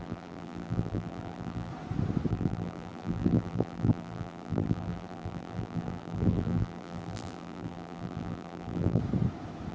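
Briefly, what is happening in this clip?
Uneven low rubbing and knocking from a hand and pencil moving over a sketchbook page close to the microphone, muffled like handling noise on the mic.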